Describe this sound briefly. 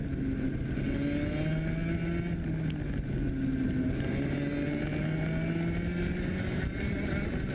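IAME X30 125cc two-stroke kart engine at racing speed, its note climbing as the kart accelerates and dropping back as it slows, again and again through the lap, with steady wind and road rumble on the onboard microphone.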